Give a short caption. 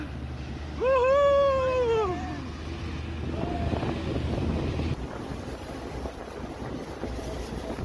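Open tour jeep's engine running with wind noise as it drives.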